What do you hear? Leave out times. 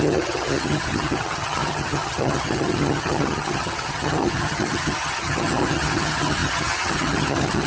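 Fast stream water rushing and churning white over a low drop: a steady, even rushing noise.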